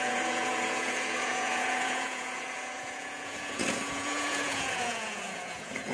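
Electric hand mixer whirring as its twin wire beaters whip egg whites to foam in a ceramic bowl. The motor's pitch drops about four and a half seconds in and the sound dies away near the end.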